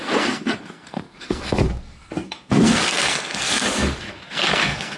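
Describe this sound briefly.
A cardboard box being opened and unpacked by hand: cardboard and tape scraping, kraft packing paper and plastic bags crinkling, and dull thunks as boxed and bagged metal rocker-arm parts are set down on a workbench.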